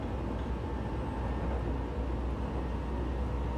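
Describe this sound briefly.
Osaka Metro 24 series train running, heard from inside the car, with the whine of its Hitachi IGBT VVVF inverter and traction motors.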